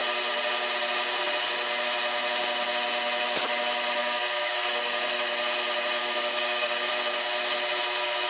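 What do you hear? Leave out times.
Milling machine spindle running while an end mill cuts a slot in aluminium bar stock: a steady whine made of several steady tones.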